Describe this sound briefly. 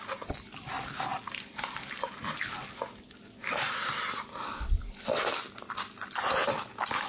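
Close-miked eating of a shawarma roll.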